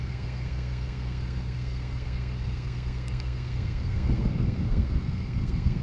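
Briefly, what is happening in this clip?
A high-rail box truck's engine idling steadily.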